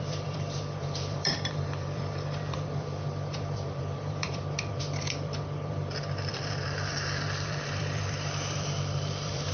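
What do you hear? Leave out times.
Metal ice cream scoop scraping through frozen ice cream in a plastic tub, with scattered sharp clicks and knocks of the scoop against the tub and a ceramic bowl.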